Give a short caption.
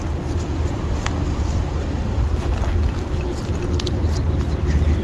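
Blocks of gym chalk crunching and crumbling between fingers, with scattered sharp cracks.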